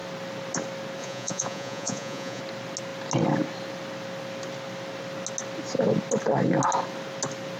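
Scattered sharp clicks of a computer mouse and keyboard, about ten of them, some in quick pairs, over a faint steady hum.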